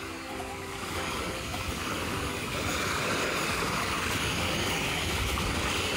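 Small waves washing and breaking on a sandy shore, a steady surf noise that grows louder about two and a half seconds in.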